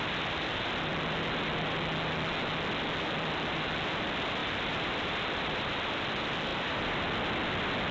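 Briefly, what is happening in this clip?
Radio-controlled model airplane in flight, heard from a camera mounted on the plane: a loud, steady rush of wind and motor-propeller noise, with a faint low hum that wavers slightly in pitch.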